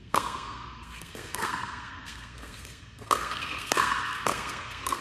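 Pickleball rally: sharp pocks of paddles striking the hollow plastic ball, with the ball bouncing on the court, about six hits in all at irregular intervals of roughly a second. The first is the loudest. Each rings briefly and echoes in the large indoor hall.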